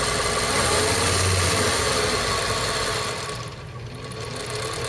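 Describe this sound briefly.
Vintage Singer sewing machine with a direct-drive potted motor running fast with a steady hum.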